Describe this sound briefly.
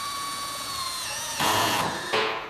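Cordless drill driving neoprene-washer screws through steel trim into PBR metal roof panels. There are two runs of a steady motor whine.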